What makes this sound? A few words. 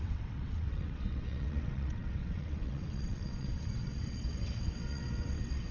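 gas hose fitting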